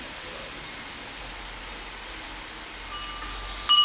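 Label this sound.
bell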